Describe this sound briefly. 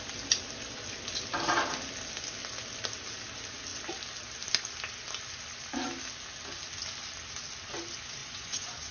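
Bacon and onions sizzling in grease on a Blackstone 22-inch steel flat-top griddle, a steady frying hiss.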